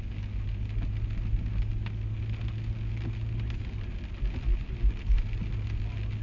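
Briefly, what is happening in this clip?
Car driving on a rain-soaked road, heard from inside the cabin: a steady low hum of engine and road noise under the hiss of tyres on wet pavement and rain.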